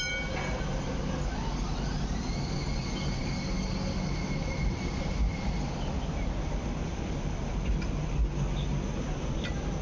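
Hong Kong Light Rail Phase 5 light rail vehicle pulling away at close range: its motor whine rises in pitch for about a second and then holds steady, over the steady rumble of the wheels on the rails. A brief ringing tone sounds near the start.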